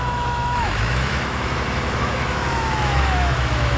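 Tractor diesel engines running hard under load. A high whining tone holds steady and then cuts off within the first second, and a second high tone slides slowly down in pitch later on.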